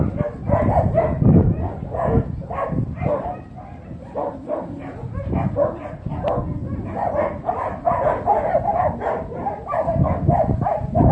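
A dog vocalizing in a long string of short, excited barks and yips, with a brief lull about three and a half seconds in. Heavy low rumbles on the microphone about one and a half seconds in and again near the end.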